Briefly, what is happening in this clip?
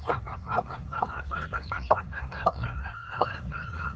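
Chickens clucking and calling, a dense run of short calls with a few longer held notes.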